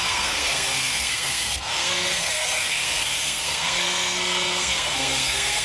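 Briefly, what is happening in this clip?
Corded angle grinder cutting through the steel exhaust pipe, a continuous grinding with the motor's pitch wavering as the wheel is pressed into the cut.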